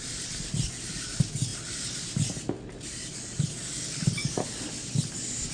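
Hexapod robot's hobby servos whirring with a high hiss as the legs move, with scattered short knocks of the legs and feet on the floor.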